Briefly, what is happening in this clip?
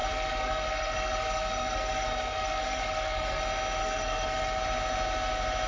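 Helicopter running steadily overhead: a constant droning hum with several steady whining tones over a low, pulsing rumble.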